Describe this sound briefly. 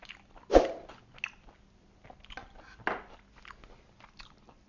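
Close-up eating sounds of fried pomfret being chewed, with scattered clicks and mouth noises and a few louder bites.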